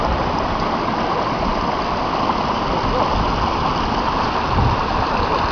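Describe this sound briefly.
Shallow mountain stream flowing over rocks: a steady, even rushing and babbling of water.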